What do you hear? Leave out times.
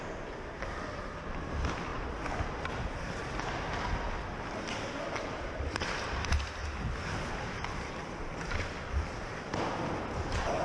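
Ice hockey skate blades carving and scraping on the ice, close up from a helmet-mounted camera, with sharp clacks of sticks and puck and low thumps throughout.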